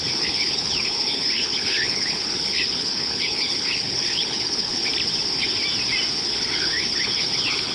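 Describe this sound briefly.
Steady, high-pitched drone of insects.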